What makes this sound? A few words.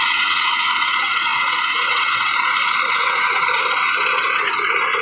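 combine harvester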